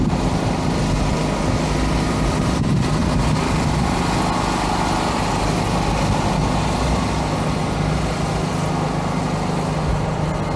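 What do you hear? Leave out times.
Steady outdoor background noise with a low droning hum.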